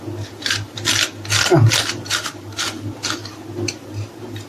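Zucchini being hollowed out with a hand vegetable corer: about a dozen short scraping strokes at an irregular pace as the corer scrapes out the flesh, over a steady low hum.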